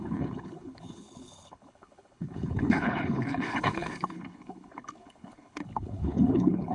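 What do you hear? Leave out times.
Diver breathing underwater through a scuba regulator: a short hiss on each breath in.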